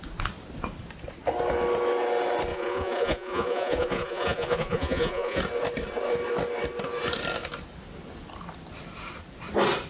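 Electric hand mixer running for about six seconds, its beaters whipping egg yolks into a thick meringue in a glass bowl, then switching off. Just before the end, a sharp clink of a metal sieve knocking against the glass bowl.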